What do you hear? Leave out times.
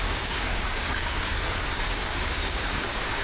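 Mountain stream rushing over rocks in a steady, even wash of water.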